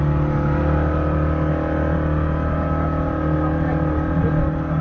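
Outboard motor of a small open boat running steadily at cruising speed, its pitch holding level, with the rush of water under the hull.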